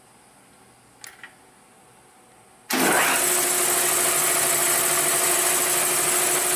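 Eaton 10 hp single-phase piston air compressor, housed in its sound-baffle box, kicking on abruptly about three seconds in and then running steadily as it begins filling its 80-gallon tank from empty. Before it starts there are two light clicks.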